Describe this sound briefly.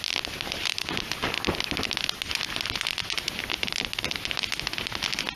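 Small teepee fire of split green western red cedar heartwood crackling as it catches, a dense irregular run of sharp snaps and pops.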